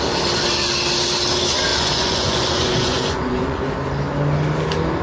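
Rubbing and scraping as fingers and a flat metal tool work against a Mayak clock movement's mainspring barrel: a steady hiss for about three and a half seconds that stops sharply, then a short click near the end.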